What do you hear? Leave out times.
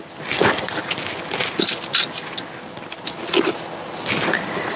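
Handfuls of compost being scooped and dropped into a terracotta pot by gloved hands: a series of short, irregular crackling rustles.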